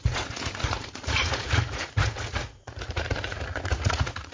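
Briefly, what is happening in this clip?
Clear plastic bag crinkling as hands squeeze and shift it, with a bagful of miniature toy kitchen pieces, plastic items and small steel pots, clicking and clacking together inside.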